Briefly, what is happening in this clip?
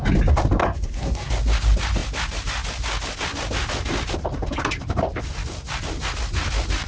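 Paint roller being worked up and down a wall, applying primer.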